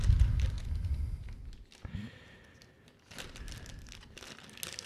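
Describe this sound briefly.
Plastic packaging crinkling and rustling as it is handled.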